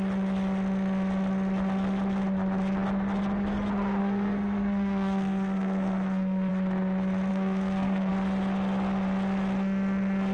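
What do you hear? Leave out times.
Electric motor and propeller of a remote-control airplane running at a steady, loud whine, heard close up from on board. The pitch shifts slightly up and down a few times as the throttle changes.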